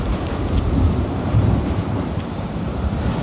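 Sea waves washing and splashing against the shore, with wind rumbling on the microphone.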